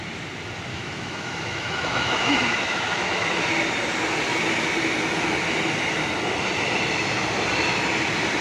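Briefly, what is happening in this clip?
A JR 203 series electric commuter train passing close by on the track, with a steady rush of wheels on rail and a faint high wavering whine.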